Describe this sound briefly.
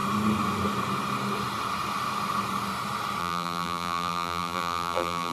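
Handheld hair dryer switched on and running steadily, blowing hot air over vinyl tint film on a taillight to smooth out wrinkles and seal it down.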